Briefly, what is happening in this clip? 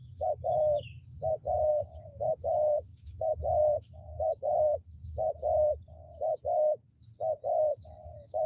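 Spotted doves cooing.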